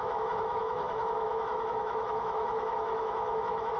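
Case VAC tractor's engine being cranked over by its electric starter: a steady starter whine over a fast, even beat of compression strokes, with the engine not catching.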